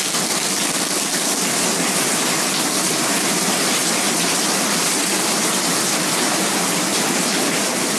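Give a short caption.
Rain falling steadily, a continuous even hiss flecked with the small ticks of individual drops.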